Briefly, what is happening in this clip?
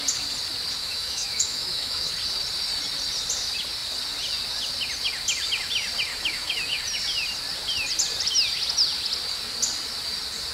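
Steady high-pitched insect chorus in the trees, with birds chirping and giving rapid trills several times over it.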